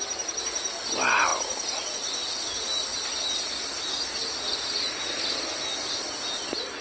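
Rural outdoor ambience: insects keeping up a fast, high trill, with birds chirping now and then. A man says "wow" about a second in.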